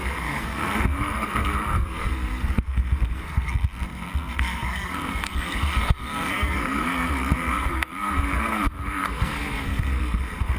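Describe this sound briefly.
Motocross bike engine heard from on board, revving up and dropping back again and again as the rider accelerates and backs off around the track. Wind buffets the microphone throughout.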